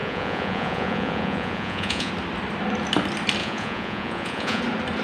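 Plastic LEGO bricks and plates being pulled apart and set down on a cloth-covered table: a few short sharp clicks over a steady background hiss.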